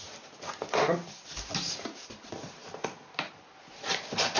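Cardboard box being cut open with a knife and its flaps pulled back: scraping and rustling of cardboard with a few sharp cracks, the loudest about a second in and a cluster near the end.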